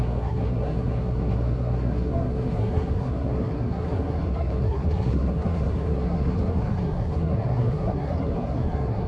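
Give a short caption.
Scania N230UD Enviro400 double-decker bus under way, heard from inside the passenger saloon: its five-cylinder diesel engine runs steadily under load with road noise.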